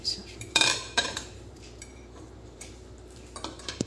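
Metal fork clinking and scraping against a glass plate while pieces of halwa are lifted off it. The loudest clinks come about a second in, with a few lighter taps near the end.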